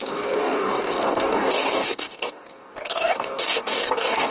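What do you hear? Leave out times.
Scattered scrapes, clicks and light metal rattles as a chainsaw's chain and bar are taken off and the bar and saw body are handled and scraped clean with a hand tool.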